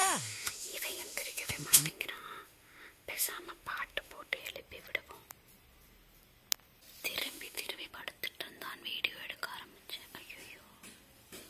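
Whispering close to the microphone, broken up by a few sharp clicks, after a brief voiced sound at the very start.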